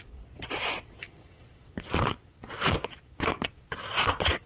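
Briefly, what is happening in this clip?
Kinetic sand being cut with a flat plastic blade: a few longer scraping strokes through the sand first.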